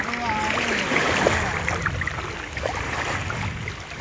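Shallow sea water sloshing and splashing around people wading: a steady rushing noise, brightest about a second in, with a few small clicks.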